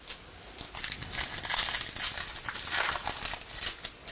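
Foil wrapper of a basketball trading card pack being torn open and peeled off the cards. A quick run of crinkling and tearing starts about a second in and dies away near the end.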